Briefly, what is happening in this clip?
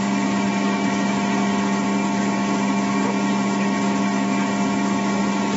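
Steady electric hum, recorded underwater, with one strong low tone and several fainter higher tones over a faint even hiss, unchanging throughout.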